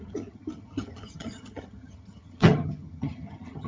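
Bedding rustling with scattered soft knocks as someone stirs under a duvet, then a single loud thump about two and a half seconds in.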